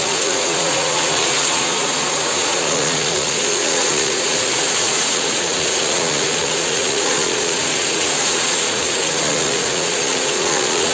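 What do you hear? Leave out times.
A motorcycle and a car riding the wooden wall of a Well of Death, their engines running continuously at speed. The engine note wavers up and down without a break.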